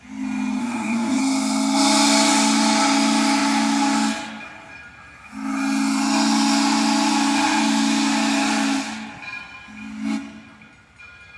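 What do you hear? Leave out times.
Steam locomotive's whistle blowing the grade-crossing signal: two long blasts, a short one.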